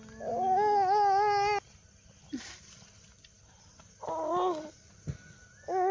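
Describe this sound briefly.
A baby crying and fussing in repeated short bouts.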